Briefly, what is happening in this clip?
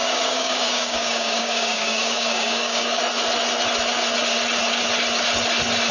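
Angle grinder running steadily against metal, cleaning the bilge plate back to bare metal as preparation for welding.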